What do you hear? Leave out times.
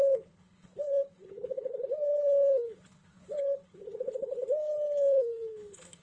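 Barbary dove (puter) cooing repeatedly.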